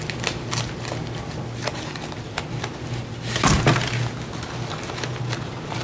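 Soft rustling and small clicks of a silk flower being pulled apart by hand, its fabric petals coming off the stem, with one louder, sharper click a little past halfway.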